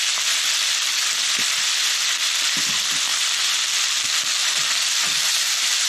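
Chopped bacon sizzling steadily as it fries in a skillet, with a few soft knocks from a wooden spoon stirring it in the pan.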